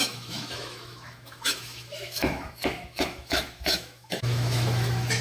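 A kitchen knife knocking against a plastic cutting board, a few scattered taps and then about six sharp knocks in quick succession. Near the end a steady low hum comes up.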